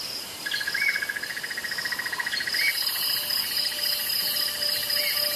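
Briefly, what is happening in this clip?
Bush ambience of insects trilling in long, evenly pulsed trains, with short chirping bird calls over them.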